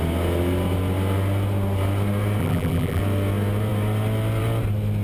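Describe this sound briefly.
Euro Rod race car engine heard from inside the car, running hard with its note rising and falling lap by lap.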